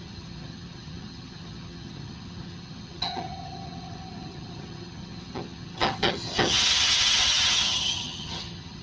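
Inside the cab of an NS SGM Sprinter electric train: over a steady low rumble, a single chime rings out and dies away. A few seconds later come several sharp clicks and then a loud burst of compressed-air hiss lasting about two seconds.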